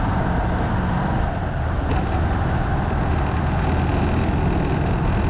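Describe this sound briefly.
Motorbike engine running steadily under way, with wind rumble and road noise on a GoPro camera mounted on the bike.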